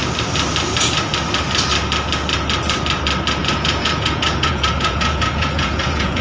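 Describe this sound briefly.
Electric train's onboard machinery running, heard inside the carriage.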